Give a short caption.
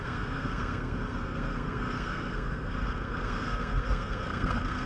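Motorcycle engine running at road speed under a steady rush of wind over the microphone.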